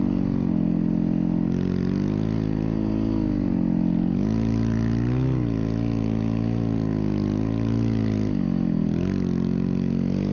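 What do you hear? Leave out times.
Snow bike's dirt-bike engine running under load, its pitch rising and falling as the throttle is worked.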